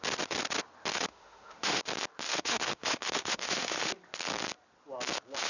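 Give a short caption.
Pop-up tent's nylon fabric and spring frame crackling and rustling as it is handled and bent for folding, in quick irregular clusters of sharp crackles with brief gaps between them.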